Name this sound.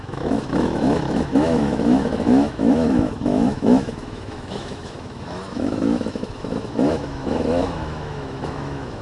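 motorcycle engine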